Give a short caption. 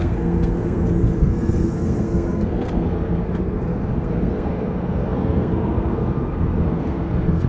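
A steady engine drone holding one pitch throughout, like a motor running at constant speed.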